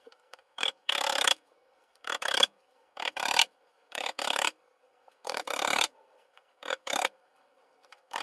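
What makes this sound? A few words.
furniture assembly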